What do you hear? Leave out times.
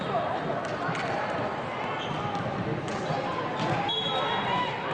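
Indoor volleyball play in a large, echoing gym: the ball being struck, sneakers squeaking briefly on the court, and players and spectators calling out.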